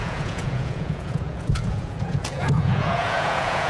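Arena crowd noise with a few sharp racket strikes on a badminton shuttlecock, the last two in quick succession about two and a half seconds in.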